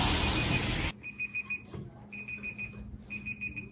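A steady rush of outdoor noise that cuts off about a second in, followed by an alarm clock beeping: rapid high beeps in three short bursts about a second apart.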